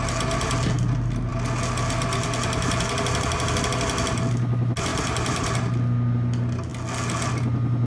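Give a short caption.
Industrial sewing machine.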